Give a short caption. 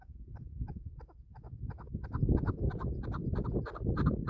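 Chukar partridge calling.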